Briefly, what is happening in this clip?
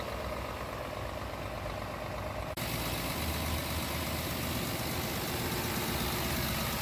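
Scania R truck's diesel engine idling steadily, heard close up in the open engine bay.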